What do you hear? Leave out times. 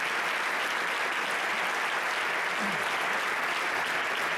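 A large concert audience in a theatre applauding steadily, with continuous clapping throughout.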